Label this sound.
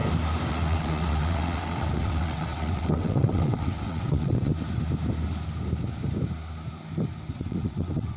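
diesel train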